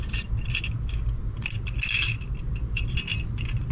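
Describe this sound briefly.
Two halves of a hard plastic AirPods case shell being handled and fitted together: scattered light clicks and taps.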